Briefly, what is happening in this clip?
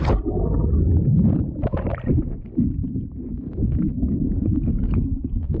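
Wind buffeting the microphone.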